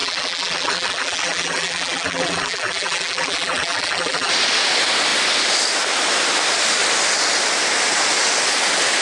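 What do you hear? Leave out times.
Sea surf breaking and washing up a sandy beach: a steady, loud rush of waves from a rough sea after a storm.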